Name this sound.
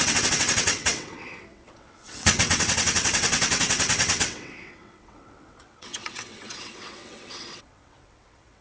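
hydraulic press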